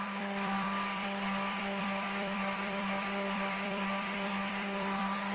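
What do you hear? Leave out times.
Worx WX822 cordless detail sander, with its brushed motor, running continuously with a coarse P40 pad as it sands wood. It makes a steady, even hum that holds one pitch.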